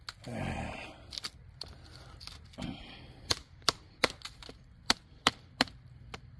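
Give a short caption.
The blade of a Survive Knives GSO 4.5 Bushcraft, a thin-ground K890 steel belt knife, chopping repeatedly into a tree stump.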